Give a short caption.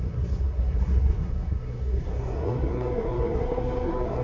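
Steady rumble of a Budd gallery passenger car rolling over the rails, heard from inside the coach.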